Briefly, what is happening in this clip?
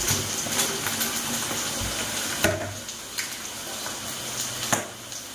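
Grasshoppers frying in oil in a pan, sizzling steadily, with repeated knocks and scrapes of a utensil stirring them against the pan.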